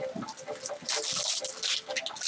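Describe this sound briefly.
Foil wrappers of football trading-card packs crinkling and tearing as packs are ripped open by hand, in a quick run of sharp rustling bursts.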